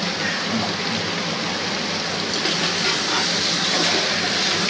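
Julienned potato, carrot and onion sizzling in oil in a metal pan on a gas stove as chopped green chillies are pushed in off a wooden cutting board. The sizzle is steady, with a few light clicks from the stirring spoon against the pan.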